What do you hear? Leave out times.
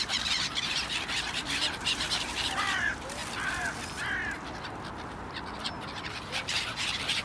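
A flock of gulls calling, many short harsh calls overlapping and scattered throughout.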